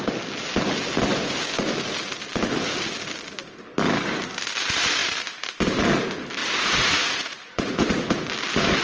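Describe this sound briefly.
Rubro Transbomber 144-shot, 25 mm compound firework cake firing.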